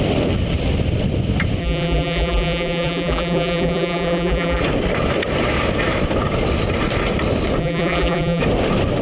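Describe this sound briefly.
Steady rushing noise of wind buffeting the microphone and water streaming past the hull of a T-10 sailboat under sail, with a few short clicks.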